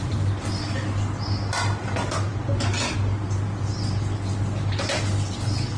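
Metal utensil clinking against a plate in several sharp, scattered clinks as fried quail eggs are moved about on it, over a steady low hum.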